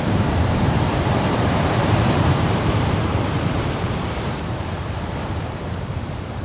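Sea surf and wind ambience: a steady, even rushing that slowly fades out over the second half.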